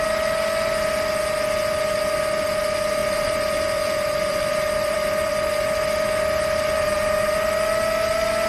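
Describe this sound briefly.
A 6S Rekon 5 FPV quadcopter's brushless motors and propellers whining steadily in forward flight, heard from the camera mounted on the drone, over a rushing hiss of wind.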